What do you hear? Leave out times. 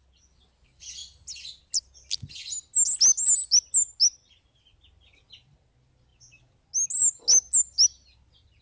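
Flowerpeckers (kemade) singing.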